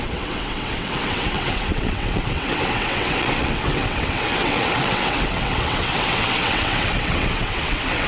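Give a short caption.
Seibu 001 series Laview limited express electric train passing at speed: a steady rushing noise of wheels on rail and moving air.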